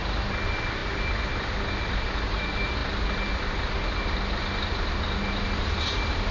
Keelung, Taiwan - Traffic noise
Busy Traffic, Sony PCM D50 + Soundman OKM II